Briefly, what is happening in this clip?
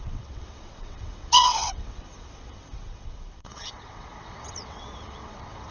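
Northern lapwings calling.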